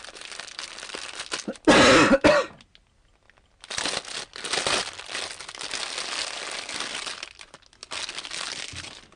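Clear plastic bag crinkling as it is handled and torn open around a small plush toy. About two seconds in there is a single loud cough, then a brief pause before the crinkling resumes.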